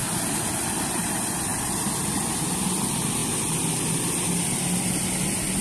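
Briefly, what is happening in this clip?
Steady rushing of flowing river water.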